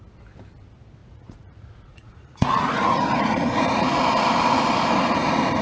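A few faint ticks, then a handheld gas torch lights with a sharp pop a little under two and a half seconds in. It then burns steadily with a loud rushing hiss as its flame heats the rubber of an ATV tire at the rim bead.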